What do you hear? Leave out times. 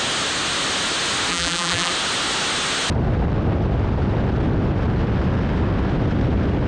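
Three small turbine jet engines running on Jet-A kerosene: a high steady whine over a rushing roar. The sound changes abruptly several times.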